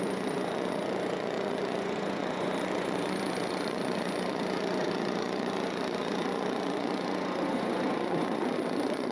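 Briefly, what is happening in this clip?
Heavy-duty tow truck's diesel engine running steadily while it manoeuvres with a pickup on its underlift.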